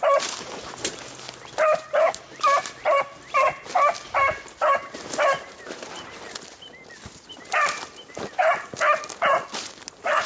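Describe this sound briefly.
A single beagle giving tongue on the run.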